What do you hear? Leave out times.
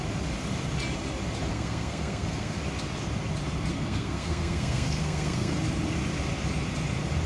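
Motor vehicle engine running with road noise while driving slowly along a street.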